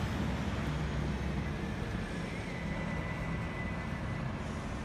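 Steady low rumble of background vehicle noise, with a faint high whine for about a second and a half midway.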